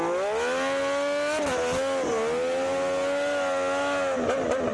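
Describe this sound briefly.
Moto2 race bike's Triumph 765 cc three-cylinder engine held at high revs for a burnout, the rear tyre spinning.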